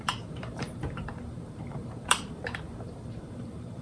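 Small hand screwdriver turning a self-tapping screw into a chainsaw body: faint, scattered small clicks and scrapes, with one sharper click about two seconds in.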